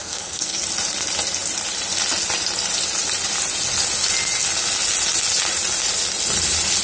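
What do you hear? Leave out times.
Onion, carrot and green peas sizzling in hot oil in a nonstick kadai, stirred with a silicone spatula that gives a few light taps. The sizzle is steady.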